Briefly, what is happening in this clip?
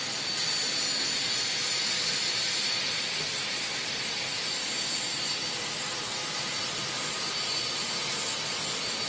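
Turbine engines of a Sikorsky VH-60N Marine One helicopter running on the ground with the main rotor turning: a steady rushing noise with several high whines over it.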